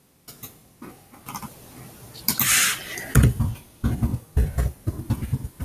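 Typing on a computer keyboard: a run of irregular key clicks beginning about two seconds in, after a near-silent start. Two short hisses of breath, about two and a half seconds in and near the end.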